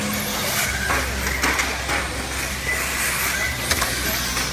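Radio-controlled on-road touring cars racing around a track: a steady, noisy whir of the cars running, with a few sharp clicks.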